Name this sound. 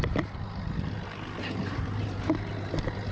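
boat engine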